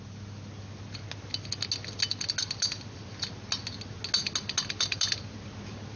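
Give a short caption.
Small metal clicks and clinks of a Kohler K-series carburetor's float pin and float hinge being worked by hand to push the tight pin out.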